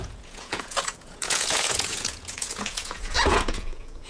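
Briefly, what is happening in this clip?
Paper shopping bag and plastic food packaging rustling and crinkling as groceries are unpacked, with a few knocks of items being handled.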